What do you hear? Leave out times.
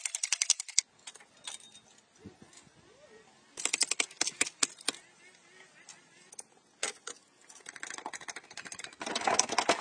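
Manual building work in short bursts with quiet gaps: sharp clicks and knocks of bamboo poles being handled and fitted, and stretches of scraping and rubbing as earth and mud are worked by hand.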